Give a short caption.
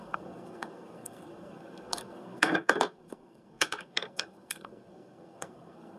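Hands working a pink silicone rubber mould on a workbench.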